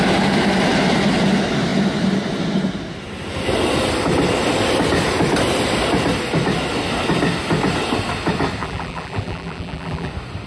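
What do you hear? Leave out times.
Electric trains of the Sanyo Electric Railway's S Limited Express passing at speed, one after another. The wheels click rhythmically over the rail joints.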